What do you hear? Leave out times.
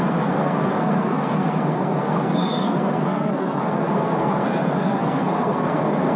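A flock of geese honking faintly in scattered short calls over a steady background hiss.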